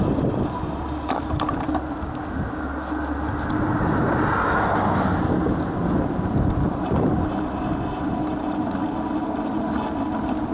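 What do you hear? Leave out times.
Bicycle riding on pavement, heard through a bike-mounted camera: a steady hum of tyre and road noise.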